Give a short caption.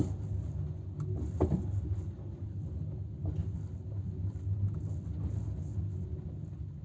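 Passenger train running, a steady low rumble with a few sharp knocks along the way.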